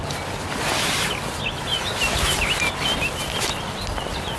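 Fabric rustling and handling noises as camping gear is pushed into a large backpack, with a few light knocks. A bird chirps a string of short, quick notes in the middle.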